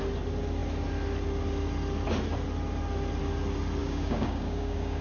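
Skid steer's diesel engine and hydraulics running steadily under load, driving a Mud Demon concrete line pump during pumping. Three short knocks come about two seconds apart.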